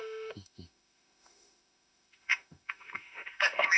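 Telephone ringback tone (the ringing heard by the caller), a steady low tone that stops about half a second in. After about two seconds of quiet, a few clicks and a voice over the phone line come in near the end as the call is answered.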